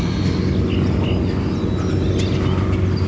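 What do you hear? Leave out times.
Steady outdoor background noise: a low, even rumble with faint, short high chirps and a couple of faint distant knocks.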